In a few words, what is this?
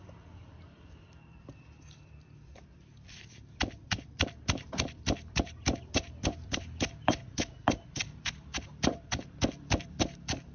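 knife chopping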